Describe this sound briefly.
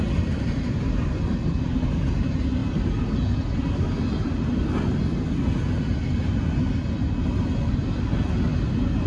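Coal train hopper cars rolling past over a grade crossing: a steady, heavy rumble of steel wheels on the rails.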